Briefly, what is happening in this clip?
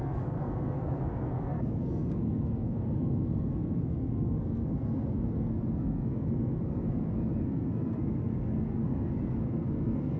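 Steady low rumble of an airliner's turbofan engines and airflow heard inside the cabin at a window seat beside the wing engine.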